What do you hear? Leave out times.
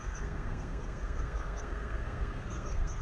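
Outdoor ambience by a pond: small birds chirping high and often, over a steady hiss and low wind rumble.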